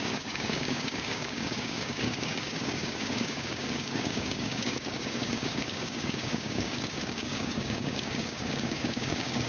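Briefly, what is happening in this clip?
Steady rain falling.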